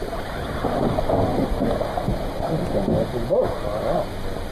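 Indistinct, muffled voices talking, with a few faint light knocks.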